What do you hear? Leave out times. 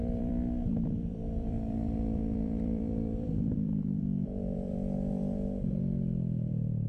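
Yamaha R3's 321 cc parallel-twin engine through an M4 Street Slayer exhaust with the baffle removed, ridden hard. The revs climb, break off at each gear change or roll-off, and climb again, over and over.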